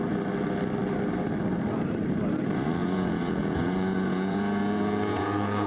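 Engines of two radio-controlled Junkers Ju 87 Stuka scale models running on the take-off roll, the engine note climbing as the throttles open about two and a half seconds in, then holding at a higher, steady pitch.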